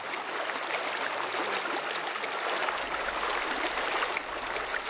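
A stream running steadily, a continuous rush of flowing water.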